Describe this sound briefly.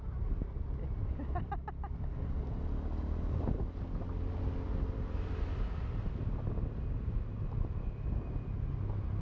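Small motorcycle engine running while riding.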